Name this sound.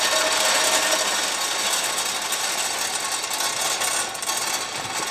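pouring pellets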